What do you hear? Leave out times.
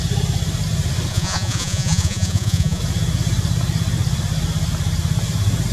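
A steady low engine hum, like a motor idling, with a few faint high ticks.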